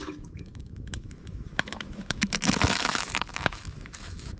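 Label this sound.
pouring water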